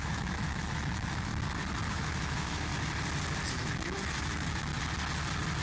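Diesel engine of a forestry cable skidder running steadily, heard loud from the caged operator's seat just below its exhaust muffler.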